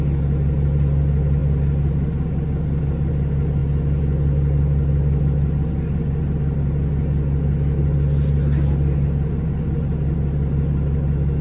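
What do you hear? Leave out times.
Cummins ISL9 diesel engine of a 2011 Orion VII 3G transit bus running steadily, a deep drone heard from on board, with a few light rattles.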